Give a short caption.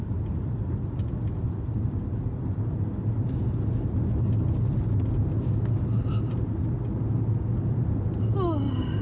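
Road noise of a moving car heard from inside the cabin: a steady low rumble of engine and tyres.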